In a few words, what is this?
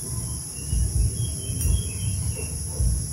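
insects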